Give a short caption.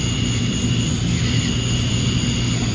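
Night insects calling.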